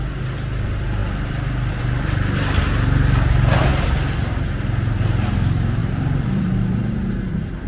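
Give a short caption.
A motorcycle's engine passing on the street.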